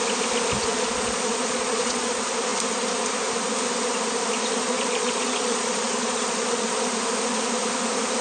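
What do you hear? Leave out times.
A swarm of honey bees buzzing in a steady, continuous hum of many wingbeats around its cluster on a branch, as it is being collected into a woven straw basket.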